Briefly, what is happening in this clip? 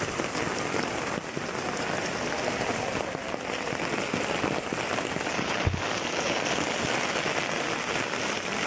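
Steady rain falling on floodwater, a dense even hiss.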